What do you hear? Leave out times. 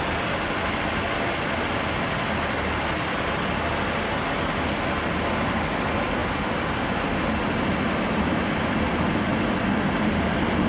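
Diesel multiple-unit trains running at a station: a steady rumble of underfloor diesel engines with a low droning hum throughout.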